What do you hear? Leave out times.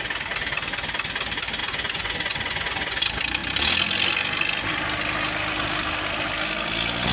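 Mahindra tractor's diesel engine idling.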